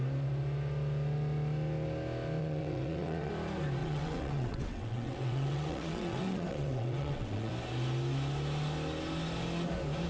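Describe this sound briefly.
Volkswagen Rabbit (Mk1 Golf) turbodiesel engine heard from inside the cabin during a full-throttle drag-strip pass. The engine note rises and drops several times through the gears, holds high on a long pull.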